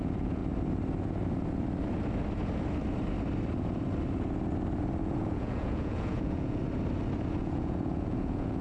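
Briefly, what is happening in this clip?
1972 Harley-Davidson FX Shovelhead's air-cooled V-twin engine running steadily under way at road speed, with a few small shifts in pitch.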